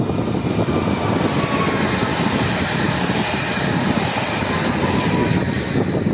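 PESA Elf (EN76) electric multiple unit passing by, a steady loud rush of wheels on rail and moving air with a faint high whine.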